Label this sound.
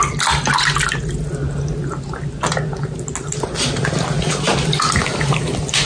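sink tap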